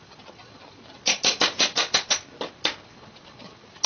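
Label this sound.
hammer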